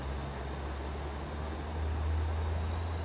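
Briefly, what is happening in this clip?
Fast, shallow river rushing steadily over rocks.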